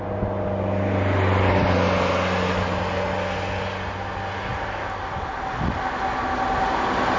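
DD13 diesel-hydraulic locomotive hauling tank wagons, approaching with a steady engine drone that grows louder, mixed with the noise of road traffic passing close by.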